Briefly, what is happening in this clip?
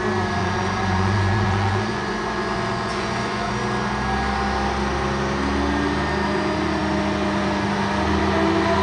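Dr35 diesel shunting locomotive's engine running with a steady low hum as it slowly moves a train of loaded flatcars, with a few higher tones drifting in pitch.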